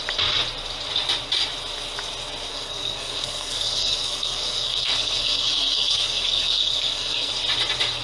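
Meat frying in hot oil in a pan on an electric stove: a steady sizzle that swells a little mid-way, with a few sharp knocks and clicks of cookware against the pan.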